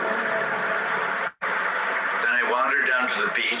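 Steady rushing of surf washing up on a beach, played from a film clip's soundtrack, with a split-second dropout about one and a half seconds in. A man's reading voice comes in over the surf after about two and a half seconds.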